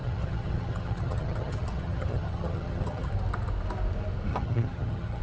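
Computer keyboard being typed on: quick, irregular key clicks over a steady low hum.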